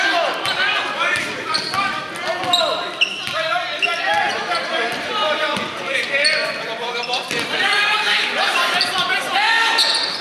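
Basketball dribbled on a hardwood gym floor, with many short high sneaker squeaks and shouting voices, all echoing in a large gym.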